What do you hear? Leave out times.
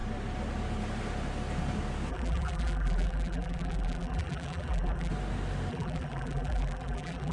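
Toyota Land Cruiser HZJ73's 1HZ straight-six diesel engine running at low revs as the truck crawls a muddy trail, a steady whine running over the engine note.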